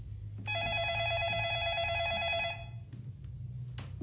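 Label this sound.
telephone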